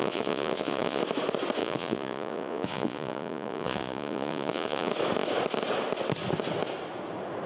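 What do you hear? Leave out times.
Fireworks display: a continuous barrage of aerial shell bursts, bangs and crackling, densely packed and without a break.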